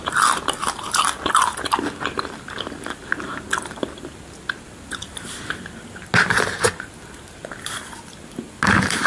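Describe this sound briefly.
Close-miked mouth eating salted popcorn.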